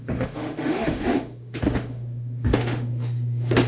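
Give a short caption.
Soft footsteps, light knocks and rustling of someone moving about, over a steady low hum.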